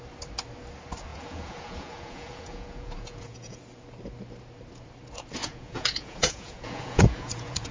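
Small scissors snipping tape laid along a metal watch bracelet: a few faint clicks early, then a cluster of sharp snips and clicks in the second half, the loudest near the end.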